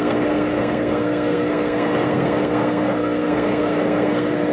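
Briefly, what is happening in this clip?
Aquarium air pump humming steadily, with the air-driven filter bubbling in the tank.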